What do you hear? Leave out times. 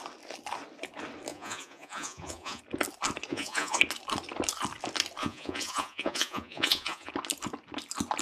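Close-miked biting and chewing of a cream-cheese-filled macaron: a rapid, dense run of crackly clicks.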